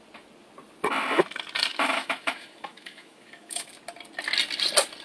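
A person handling a cup and drinking from it. After about a second of near silence come scattered soft knocks and rustles, then drinking sounds near the end.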